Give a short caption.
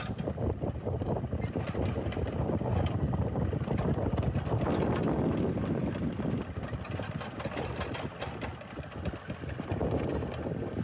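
Hitachi mini-excavator's diesel engine running under hydraulic load while the boom, arm and bucket are worked and the machine turns, its note rising and falling in swells.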